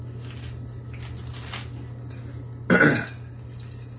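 A man chewing a chicken sandwich layered with potato chips, with faint crunching, then one short loud cough about three seconds in as the hot sauce burns.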